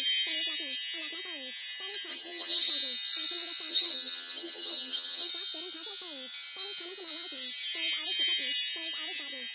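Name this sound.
wind chime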